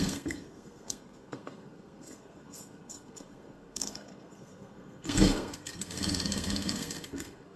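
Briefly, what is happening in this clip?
Industrial sewing machine stitching strips of cotton drill onto a patchwork block in stop-start runs.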